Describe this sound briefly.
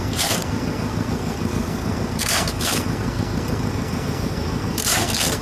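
Backhoe loader's diesel engine idling steadily, with shovels scraping and scooping broken asphalt from the road surface in three pairs of quick strokes.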